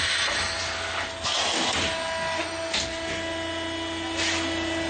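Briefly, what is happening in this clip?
Thermoforming machine running through its cycle.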